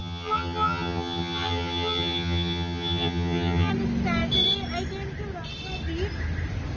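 Steady low street-traffic rumble with voices talking over it.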